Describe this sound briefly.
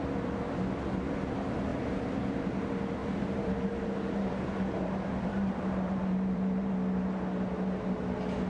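Metro-Cammell Class 465 Networker electric multiple unit heard from inside the carriage while running at speed: a steady hum of several held tones from the traction equipment over the rumble of wheels on rail.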